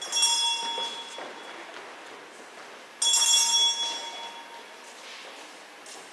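A bell struck twice, about three seconds apart. Each stroke rings a clear tone that fades over about a second and a half.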